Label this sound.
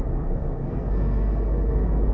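car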